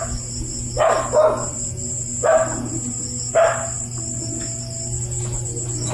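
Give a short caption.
Crickets trilling steadily, with scattered knocks and clinks of hand work on a boat transmission.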